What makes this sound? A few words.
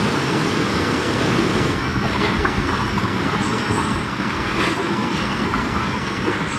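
rushing water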